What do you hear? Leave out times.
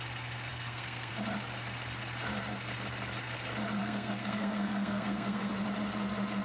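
Metal lathe running under a light finishing cut on a metal piston valve, a steady motor hum with a louder humming tone that comes and goes during the cut.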